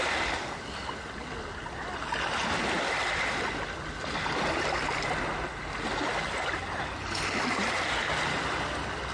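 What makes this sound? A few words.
waves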